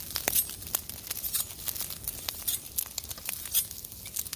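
Wood campfire crackling and popping under a wire grill: irregular sharp snaps several times a second over a steady low rumble.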